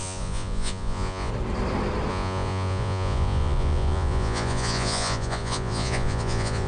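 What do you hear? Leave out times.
Scania truck's diesel engine running, heard from inside the cab on a winding mountain road.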